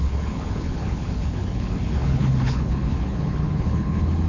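Mercedes-Benz bus engine running under way, heard from the driver's cab as a steady low rumble with road noise. The engine note rises a little about two seconds in.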